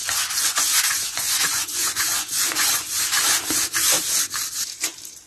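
Wooden rolling pin rolled back and forth over floured dough on a board, a repeated rubbing swish with each stroke, which fades out about five seconds in.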